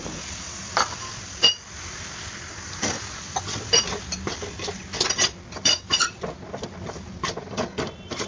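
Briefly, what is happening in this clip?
Steel spatula scraping and clinking against a metal kadhai while stirring and pressing coarse roasted besan (gram flour). The scrapes come irregularly, with sharp metallic clinks scattered throughout.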